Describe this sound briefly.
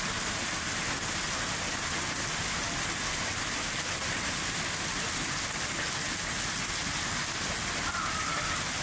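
Small hail mixed with rain falling steadily, a dense pattering hiss of pellets striking concrete patio pavers and the ground, unbroken throughout.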